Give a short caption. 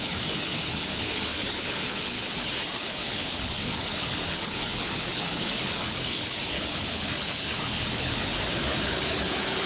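Steady factory-floor machinery noise.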